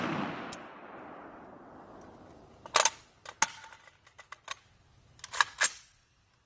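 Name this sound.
rifle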